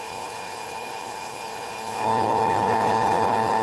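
Steady cabin hum of a Sting S3 light-sport aircraft in level cruise, heard through the intercom: a drone of several fixed tones that gets louder about halfway through.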